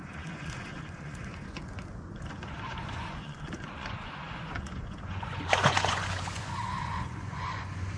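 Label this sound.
vehicle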